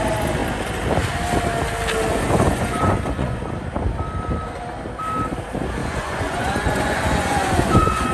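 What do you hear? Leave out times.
Caterpillar 259D compact track loader's diesel engine running as the machine drives.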